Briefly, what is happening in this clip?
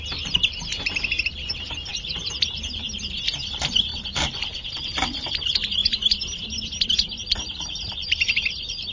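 Caged European goldfinch decoy singing.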